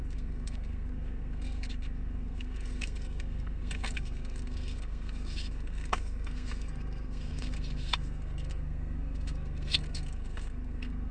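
Hands handling phone packaging, a clear plastic jelly case and paper inserts, giving light scrapes and a few sharp clicks about two seconds apart, the sharpest near the end, over a steady low hum.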